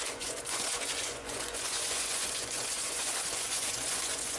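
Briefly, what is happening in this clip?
Thin plastic wrapper of a crispbread sleeve crinkling and crackling continuously as it is handled and opened.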